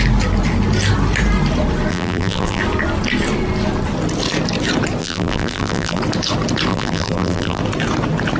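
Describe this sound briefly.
Dogs chewing pieces of raw carrot.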